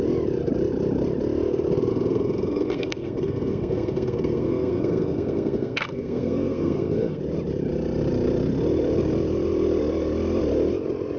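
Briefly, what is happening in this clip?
KTM EXC 250 two-stroke dirt bike engine running continuously under throttle, heard from on board, with some rattling from the bike.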